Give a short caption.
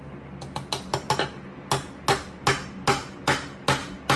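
Claw hammer flattening a rivet through a rolled license plate, the plate backed by an anvil. It starts with a few light taps.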